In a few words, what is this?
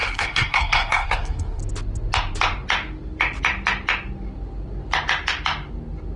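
screen scratching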